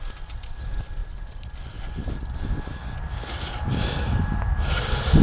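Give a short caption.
Bicycle ridden over a rough gravel cycle path: a steady low rumble of tyres on loose stones, broken by a few jolts and rattles as the bike hits bumps in the broken surface.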